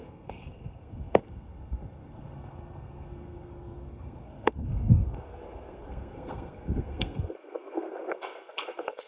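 Baseball bat hitting pitched balls in batting practice: two sharp cracks about three seconds apart, over wind rumbling on the microphone. Near the end, after a cut, a run of shorter taps and scuffs.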